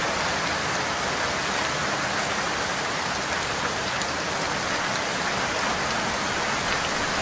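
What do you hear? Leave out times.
Steady rain falling on broad leaves, a dense, even hiss of drops.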